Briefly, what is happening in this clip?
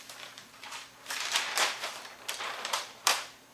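Large sheets of drawing paper rustling and crinkling as they are handled and turned over. The sound comes in several bursts.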